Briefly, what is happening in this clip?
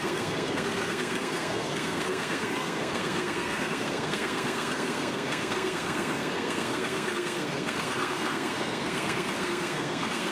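Empty welded-rail train's steel-wheeled flatcars rolling past close by: a steady, loud rumble and clatter of wheels on the rails.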